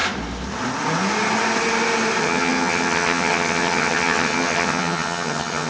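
Countertop blender starting up and running, blending a liquid cake batter of water, coconut milk, mint, ginger, sugar and cornmeal. The motor climbs in pitch about a second in, runs steadily, and its pitch drops a little near the end.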